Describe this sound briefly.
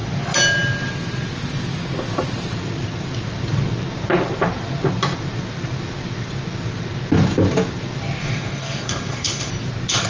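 Small stainless steel ramekins being handled and set down on the countertop: scattered metallic clinks and knocks, a few with a short ring.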